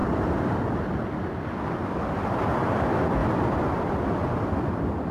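Small waves breaking and washing up a stony beach, the surf swelling to its loudest about halfway through, then easing.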